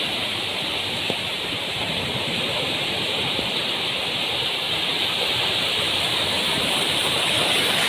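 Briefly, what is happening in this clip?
Ocean waves washing onto a beach.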